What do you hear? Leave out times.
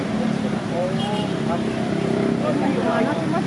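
Crowd of marchers talking over one another, no single voice standing out, over a steady low hum in the background.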